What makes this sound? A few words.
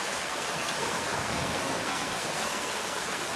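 stream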